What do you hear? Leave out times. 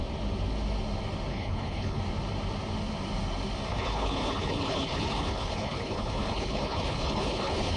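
Car wash equipment running: a steady rushing noise over a low rumble.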